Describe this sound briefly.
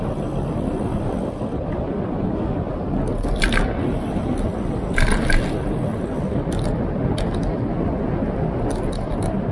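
Steady wind and tyre noise on the microphone of a camera riding on a road bike over asphalt, with several brief rattles.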